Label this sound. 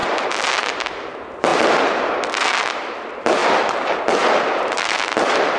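firework cake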